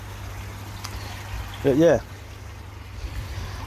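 Water running steadily at the koi pond filters, with a low steady hum underneath.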